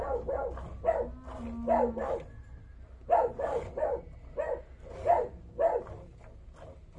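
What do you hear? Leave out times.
A goat being milked by hand into a galvanized metal pail.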